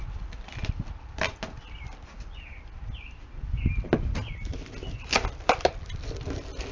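Clear plastic wrap rustling and crinkling as it is handled and pulled aside, with several sharp clicks and knocks of parts shifting in the box.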